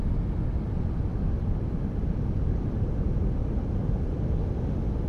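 Heavy ocean surf breaking on a reef, a steady low roar that does not let up.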